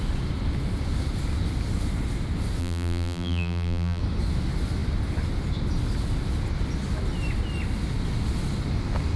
Drunken Moon Lake, National Taiwan University - Sitting on the lake
At the university, Sitting on the lake, Footsteps, Bird sounds
Taipei City, Taiwan, 4 March 2016, ~16:00